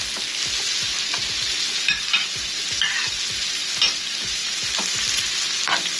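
Chopped onions and garlic sizzling in butter in a hot pan, stirred with a utensil that knocks against the pan a few times, sharply about two, three, four and six seconds in.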